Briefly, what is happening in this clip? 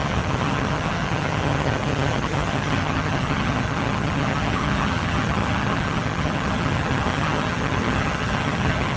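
Concarril NS-88 rubber-tyred metro train running at speed through a tunnel, heard from inside the car as a loud, steady rumble.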